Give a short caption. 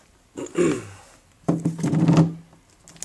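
A cardboard product box being handled and opened.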